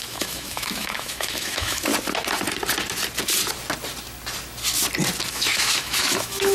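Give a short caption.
Paper rustling and crinkling as a stack of mail envelopes is handled and sorted one by one, in short irregular rustles and soft clicks.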